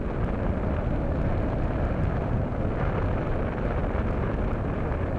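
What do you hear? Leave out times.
Steady rush of airflow over a keychain camera riding on a Radian powered glider in flight, loud and even.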